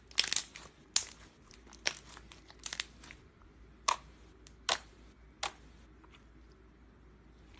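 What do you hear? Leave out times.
Clear, bubbly slime squeezed in the hands and pressed flat with the fingertips, giving off irregular sharp crackling pops and clicks as trapped air bursts.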